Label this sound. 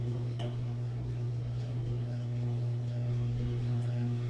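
machine hum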